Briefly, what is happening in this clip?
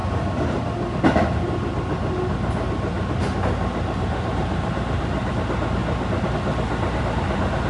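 Interior running noise of a Tobu 9050 series train's unpowered control trailer car (KuHa).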